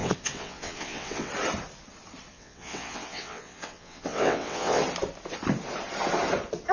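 A nine-month-old baby's voice: soft babbling sounds, then a short, loud, high squeal near the end.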